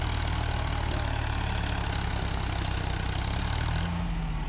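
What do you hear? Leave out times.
Sonalika DI-35 tractor's three-cylinder diesel engine working hard while hauling a fully loaded sand trolley over soft, rutted ground.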